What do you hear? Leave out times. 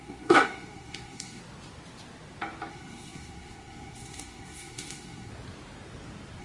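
Small hard objects being handled during a blind box unboxing.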